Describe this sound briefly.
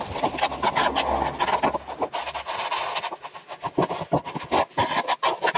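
Hand-tool work on mortar and aerated concrete blocks: steel trowels scraping and scratching, with many short clicks and knocks.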